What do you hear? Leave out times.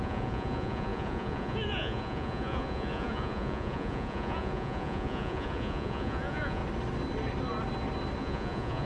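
Steady loud machinery noise in a steel-plate warehouse, with a thin steady whine, as an overhead crane carrying a plate-lifting clamp travels along the bay.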